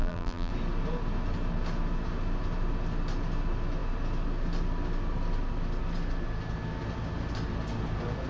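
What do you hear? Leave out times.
Steady hum of a stationary MC6001 electric railcar's onboard equipment.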